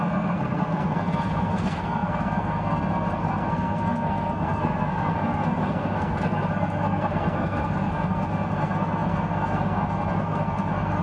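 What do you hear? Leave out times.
Volvo B9TL double-decker bus's six-cylinder diesel engine running under way, heard from inside the bus.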